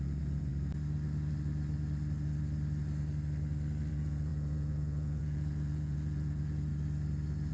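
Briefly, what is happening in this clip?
Rotax 582 two-stroke engine and two-blade Warp Drive propeller of a Spectrum Beaver RX 550 ultralight running steadily in cruise flight, heard as a loud, even drone.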